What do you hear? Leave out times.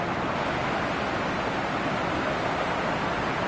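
Steady, unbroken rush of water from a waterfall in flood, with no change in level throughout.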